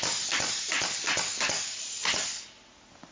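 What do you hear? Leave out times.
Pneumatic stapler firing staples into OSB roof decking: a rapid run of sharp shots over a loud steady air hiss, a pause.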